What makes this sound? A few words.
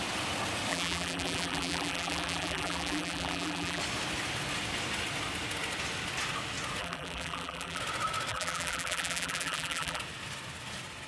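train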